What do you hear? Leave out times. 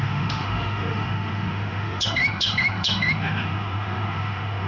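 Male prenjak lumut, a tailorbird, calling: soft chirps.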